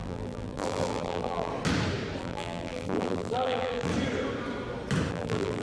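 Basketball bounced on a hardwood gym floor, six sharp thuds roughly a second apart, as a player dribbles at the line before a free throw. Voices carry in the hall between the bounces.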